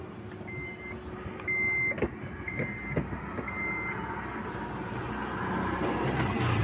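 Car's dashboard warning chime beeping five times, about once a second, with the ignition on. Then a rising rush near the end as the Honda City's diesel engine is started.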